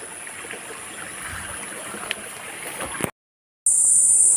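Stream water running over rocks, then the sound cuts out for half a second about three seconds in. After that comes a loud, steady, high-pitched drone of insects.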